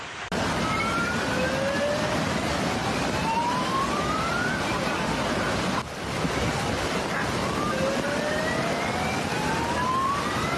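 Loud, even rushing roar of a flooded river, with a rising whine that climbs steadily for about three seconds, heard twice. It cuts off abruptly near the end to quieter gusting wind and surf.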